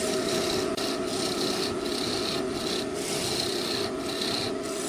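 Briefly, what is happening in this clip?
Hand-held turning tool cutting a spinning wooden vase on a wood lathe, a continuous scraping hiss with short ticks.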